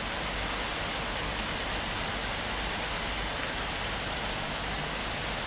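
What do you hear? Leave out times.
Heavy torrential rain pouring onto a palm-thatch roof and streaming off the edge of the fronds: a dense, steady hiss.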